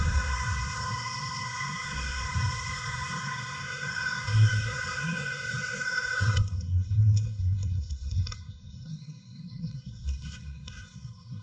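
Homemade transistor electric fish shocker buzzing with a steady high-pitched tone while switched on, then cutting off suddenly about six seconds in. After it, only low handling rumble and a few light clicks.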